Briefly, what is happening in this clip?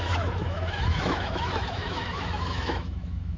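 Whine of a radio-controlled crawler truck's electric motor and gears, rising and falling in pitch as it is throttled on and off.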